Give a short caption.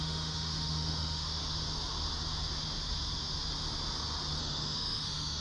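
Steady high chirring of insects, with a low steady hum of traffic beneath it.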